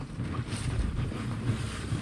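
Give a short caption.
Car engine running under load as the car is backed out, heard as a low rumble mixed with wind buffeting the microphone.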